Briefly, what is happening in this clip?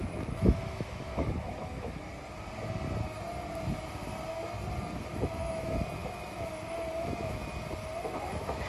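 Diesel engine and hydraulics of a 2015 Tigercat 875 log loader running while the boom and grapple are worked, its steady drone overlaid with whining tones that rise and fall as the hydraulics move. Irregular low thumps and knocks come through throughout.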